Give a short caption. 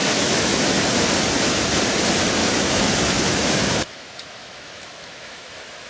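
The Hammersbach torrent rushing loud and steady through a narrow rock gorge, heard from inside a rock tunnel.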